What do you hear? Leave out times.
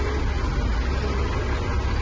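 Truck engine running, heard from inside the cab as a steady low rumble.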